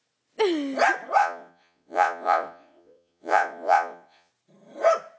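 Dachshund barking repeatedly: about eight sharp barks, mostly in quick pairs, the first starting with a falling pitch.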